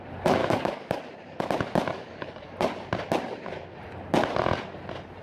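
Fireworks going off in quick succession: a string of sharp bangs at uneven intervals, some coming in quick pairs or triples, as comets rise and burst overhead.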